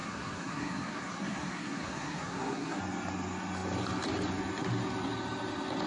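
Proscenic 820T robot vacuum running on a tile floor, a steady hum of its suction fan and brushes. A little past halfway there is a sharp knock as its bumper meets a metal table leg, with a smaller knock just after.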